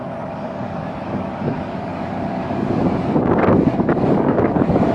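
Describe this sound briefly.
Heavy diesel earthmoving machinery running.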